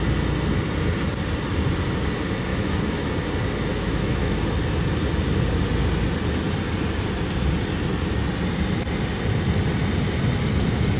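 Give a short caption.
Mercedes-Benz Actros 1845 tractor truck heard from inside the cab while driving: its straight-six diesel running steadily under road and tyre noise, a continuous low rumble.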